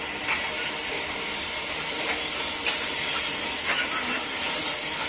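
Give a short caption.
Freight train's open-top steel wagons rolling past on the rails: a steady rumble and hiss of the wheels, with a few short sharp clicks now and then.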